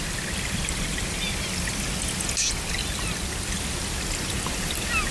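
Underwater recording of white suckers: a steady rush of flowing water with two short squelching pops from the fish, about two and a half seconds in and near the end. Faint bird chirps sound in the background.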